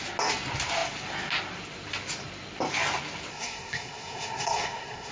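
A spoon knocking against a stainless steel bowl while chopped meat filling is stirred: four separate clinks about a second apart, the first the loudest, with faint squelching of the meat between them.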